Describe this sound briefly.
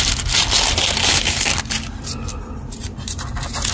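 Carbon paper being slid out and lifted away.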